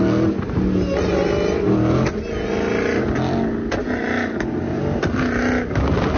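Dodge Challenger's supercharged V8 under hard throttle, the engine note climbing and dropping several times, with a few sharp clicks or pops in the second half.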